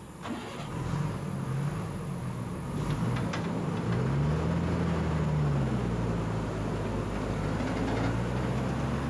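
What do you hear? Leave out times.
Heavy diesel engines of a JCB 3DX backhoe loader and a tipper truck running, with a few sharp knocks in the first part.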